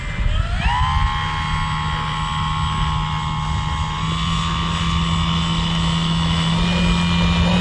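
Electric motor and propeller of a Dynam Cessna 188 RC foam plane whining as the throttle opens. The pitch rises about a second in, then holds steady through the takeoff roll with a small step up around four seconds in. Low wind rumble on the microphone underneath.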